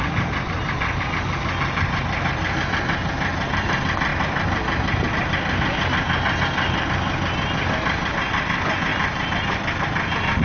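Narrowboat's inboard engine running steadily with an even, rapid beat as the boat moves slowly.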